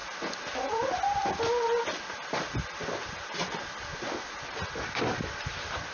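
A heavy log is set down on a wooden sawhorse with one sharp thud about four and a half seconds in, among a few lighter knocks and footsteps. Earlier comes a short wavering animal call, rising and falling in pitch, that sounds like a cat's meow.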